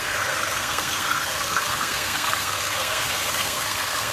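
A whole fish frying in hot oil in a wok, sizzling steadily and loudly.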